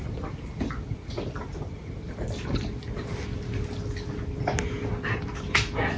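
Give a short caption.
Small dog grooming a tabby cat at close range.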